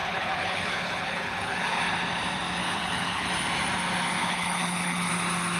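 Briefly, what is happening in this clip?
Piper PA-46-500TP Meridian's Pratt & Whitney PT6A turboprop at takeoff power during the takeoff roll: a steady low hum over a broad rushing sound, slowly growing louder as the aircraft accelerates.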